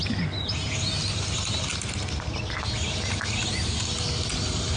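Small toy quadcopter drone in flight: a faint motor whine that wavers in pitch, with a few light clicks.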